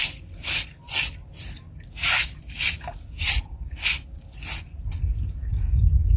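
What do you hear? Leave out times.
Short straw hand broom sweeping a stone-paved floor.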